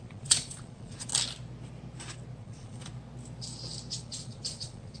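Small plastic sequins handled in the palm and between the fingers: faint light clicks and rustles, with a couple of sharper taps in the first second and a half and a quick patter of tiny clicks around four seconds in.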